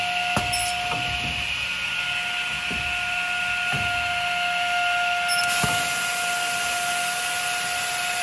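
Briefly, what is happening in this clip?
Toughcut COBALT 25 semi-auto edgebander's motors starting up.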